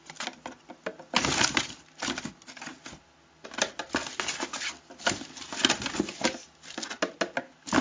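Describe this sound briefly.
A cat's paw scratching and batting from inside a cardboard shoebox, and a furry toy on a stick tapping against the box: irregular clicks, taps and scrapes.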